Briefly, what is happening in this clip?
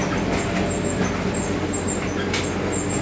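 Konica Minolta bizhub C250i colour copier-printer running a continuous print job.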